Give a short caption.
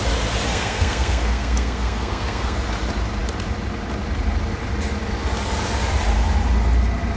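City bus engine idling steadily at a stop.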